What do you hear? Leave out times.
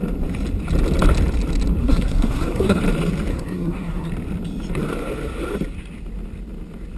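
Gravity luge cart rolling down a paved track.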